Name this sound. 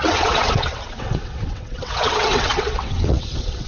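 ocean waves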